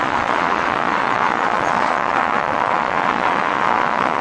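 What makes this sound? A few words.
crane flock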